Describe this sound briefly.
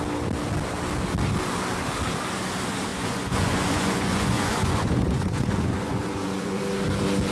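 Strong wind blowing and buffeting the microphone, with a steady engine-like hum of several even tones underneath.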